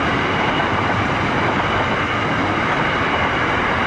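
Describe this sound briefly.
Freight train of container-laden wagons rolling past.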